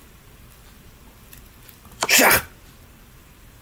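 A single sharp click about two seconds in, followed at once by a loud half-second burst of noise. The click fits the move sound of an online chess board as a bishop check is played.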